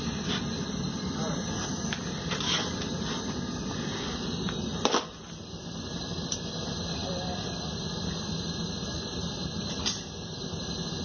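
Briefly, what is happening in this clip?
Propane burner of a small homemade melting furnace running with a steady rushing noise.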